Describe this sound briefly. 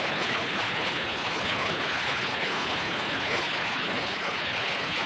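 Electric circular saw running and cutting through plywood.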